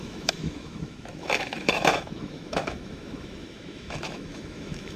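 Hard plastic lures and a clear plastic tackle box being handled: a sharp click about half a second in, then a louder cluster of clattering and rattling around two seconds in, and a few softer rattles after.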